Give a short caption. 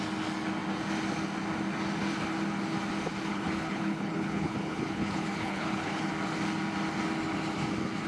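John Deere combine harvester running while cutting wheat: a steady engine and machinery hum with several held tones under a constant rushing noise from the threshing.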